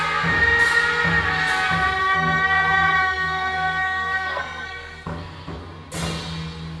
Temple Fair, Parade Formation, firecracker
New Taipei City, Taiwan, 30 May, 18:48